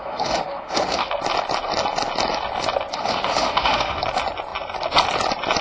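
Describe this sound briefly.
Continuous rattling and crunching as a vehicle-mounted camera jolts along a rough gravel dirt lane.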